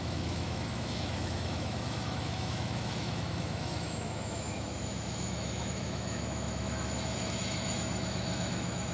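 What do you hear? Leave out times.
Diesel locomotive engine running as the locomotive slowly approaches: a steady low rumble.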